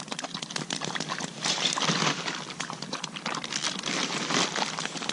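A dog eating kibble soaked in warm water from a plastic bowl, with many small irregular clicks and crunches. A plastic bag crinkles near the end and a campfire crackles.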